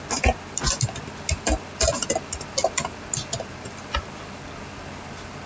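Computer keyboard being typed on: a quick, irregular run of light key clicks that stops about three and a half seconds in.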